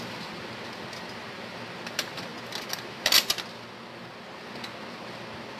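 Short metallic clicks and knocks from the chrome steel tubing and bolts of a pipe-frame salon chair being handled and fitted by hand, with a louder cluster of knocks a little past the middle, over steady background noise.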